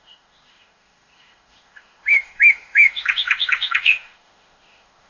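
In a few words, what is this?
bird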